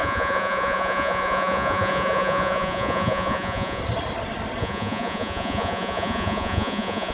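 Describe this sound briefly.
Diesel-hauled freight train passing.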